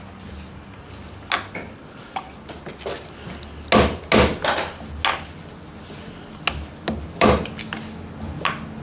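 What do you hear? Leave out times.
Hammer blows on a 1.5-inch steel chisel, cutting a belt-loop slot through holster leather.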